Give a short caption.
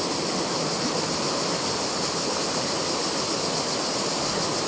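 Shallow mountain river rushing over rocks, a steady, even rush of water.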